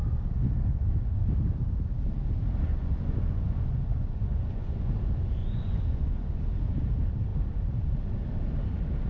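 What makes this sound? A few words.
car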